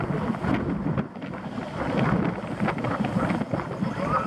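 Wind buffeting a roof-mounted camera's microphone over the road and engine noise of a moving car, with a few short knocks. A steady high tone starts near the end.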